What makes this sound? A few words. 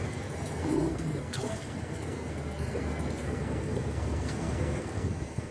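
engine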